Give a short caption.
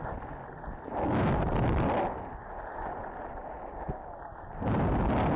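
Rushing noise of a skier's downhill run: wind buffeting the camera microphone, with skis running over snow.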